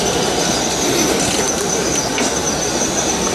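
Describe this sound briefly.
Outdoor ambience of insects droning steadily on one high-pitched note over a low background hum.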